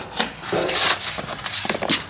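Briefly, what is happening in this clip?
Plastic A-pillar trim being pulled off a car's interior: irregular clicks and knocks with rustling handling between them.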